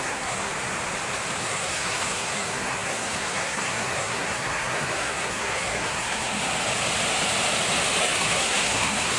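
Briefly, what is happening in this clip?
Rushing water of a mountain stream cascading over rocks.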